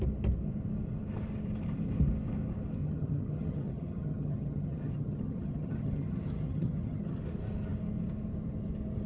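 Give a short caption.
Steady engine drone heard from inside a vehicle's cab, with a low steady hum and a few scattered knocks.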